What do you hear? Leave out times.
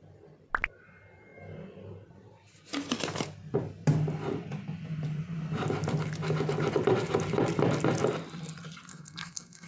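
Slime-making: small food-colouring bottles handled and white glue mixed in a glass bowl. Scattered clicks and taps.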